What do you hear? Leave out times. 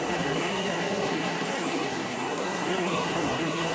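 Bombardier M7A electric train pulling out of the station: its motors whine, gliding up in pitch in steps as it picks up speed, over the steady rumble of the cars rolling past.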